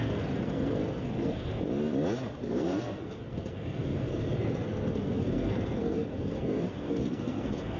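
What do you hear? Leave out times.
Yamaha YZ250X two-stroke single-cylinder dirt bike engine heard from on the bike, revving up and dropping back over and over as it is ridden slowly over logs and rocks.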